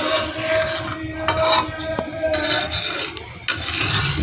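Metal spatula scraping and pressing a flatbread against a hot iron tawa while it is turned to cook the other side, with a sharp clack of the spatula against the pan about three and a half seconds in.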